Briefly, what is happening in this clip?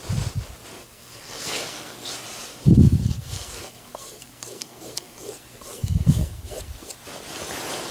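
Fingers rubbing and smoothing a wet water-slide decal film down onto a gessoed wooden cradled panel, a soft rubbing sound.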